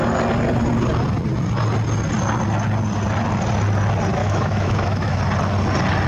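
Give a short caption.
HAL Light Combat Helicopter in flight: its main rotor and twin Shakti turboshaft engines make a steady, loud drone.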